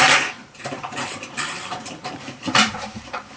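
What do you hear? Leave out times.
Metal pliers clinking and scraping on thick household electrical wires as they are twisted together at the wall box.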